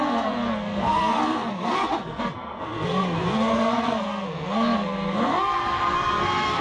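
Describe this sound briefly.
Onboard sound of a 250-class FPV racing quadcopter: four Lumenier 2204 2300 kV brushless motors spinning DAL 5045 three-blade props, their whine swooping up and down in pitch as the throttle changes.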